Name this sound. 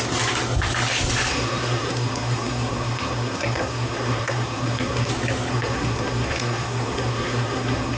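VCR mechanism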